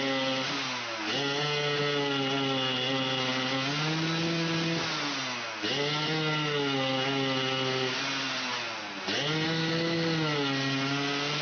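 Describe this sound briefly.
A few tool clicks.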